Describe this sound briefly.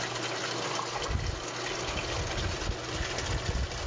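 Portaflush circulation pump running steadily, with water churning in the barrel from the return line and liquid descaler pouring in from a jug.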